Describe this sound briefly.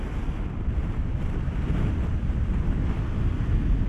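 Wind from a paraglider's flight buffeting an action camera's microphone, a loud steady rumble.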